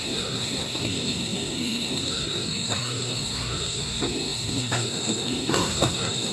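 Crickets chirring steadily, a constant high-pitched trill, with a few faint ticks near the end.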